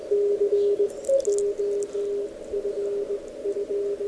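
Morse code (CW) from a distant amateur station on 40 metres, heard through an Elecraft K3 receiver's narrow CW filter on the shared apex loop receive antenna: a single keyed tone of dots and dashes over band hiss. A brief higher tone from another signal cuts in about a second in.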